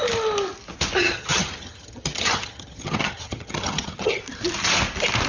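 Cardboard box and paper packaging being torn and crumpled by hand as a shoebox is pulled out of it, in irregular rustling and ripping bursts.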